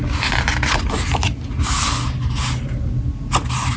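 Pages of a K-pop album photobook being turned by hand, the paper rustling in several short swishes.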